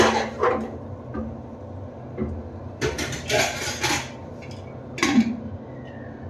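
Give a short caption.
Metal spoon clinking and scraping against the inside of an aluminium pressure cooker while a thick curry is stirred.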